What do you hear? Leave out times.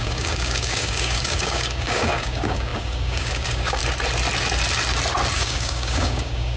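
Plastic medication packaging and a clear plastic bag crinkling and rustling in irregular bursts as they are handled and opened, with a few sharp clicks and taps of the boxes inside.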